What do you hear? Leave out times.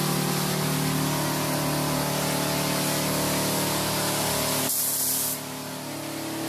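Battery-powered knapsack sprayer running: the pump motor hums steadily under the hiss of liquid sprayed from the lance.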